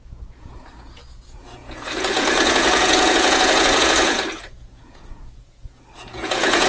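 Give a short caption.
White 173 sewing machine stitching a seam in three runs.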